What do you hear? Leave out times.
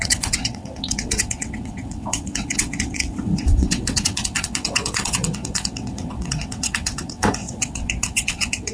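Honest Locksmith Tools dimple rake scraping in and out of the keyway of a brass Fanal AS-50 dimple padlock: rapid fine metallic clicking and rattling as the rake passes over the pins, in spurts with short pauses.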